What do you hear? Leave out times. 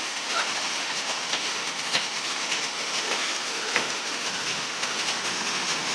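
Hailstorm: hail and rain falling on the street and parked cars, a steady hiss with scattered sharp clicks of hailstones striking.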